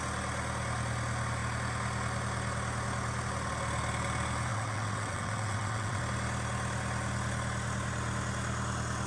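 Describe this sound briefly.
Case CX90 tractor's diesel engine running steadily at low speed.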